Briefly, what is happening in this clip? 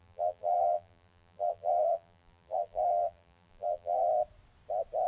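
Spotted doves cooing.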